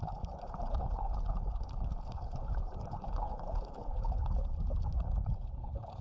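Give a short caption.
Water sloshing and gurgling around a camera held underwater, a steady muffled rush with a deep rumble and no distinct events.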